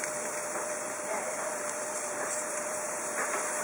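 Scotch fillet steaks sizzling on a gas barbecue's slotted grill plate: a steady hiss.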